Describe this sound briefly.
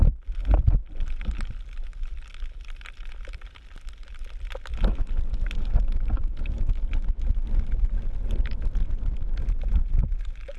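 Underwater sound picked up by a GoPro inside its waterproof housing: a low rumble of moving water with frequent sharp clicks and crackles.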